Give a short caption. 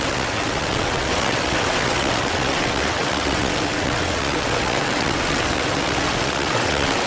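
Motorboat under way: a steady engine drone with one constant low tone, under the rush of water along the hull and wind on the microphone.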